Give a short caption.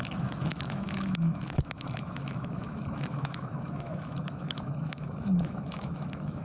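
Muffled underwater sound of a waterfall's plunge pool: a low churning rumble with many small clicks and ticks and a few wavering low tones.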